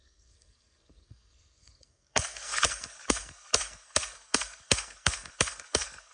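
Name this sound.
gunfire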